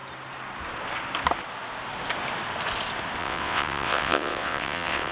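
Skateboard wheels rolling on a concrete skatepark surface, a steady rolling noise that grows slightly louder, with a few sharp clacks, the strongest about three and a half seconds in.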